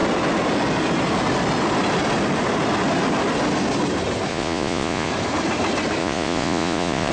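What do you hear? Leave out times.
A short stretch of road traffic at a crossing.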